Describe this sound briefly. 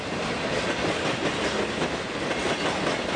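Freight train of mixed cars (boxcars, covered hoppers, tank cars) rolling past at speed: a steady, loud noise of steel wheels on rail.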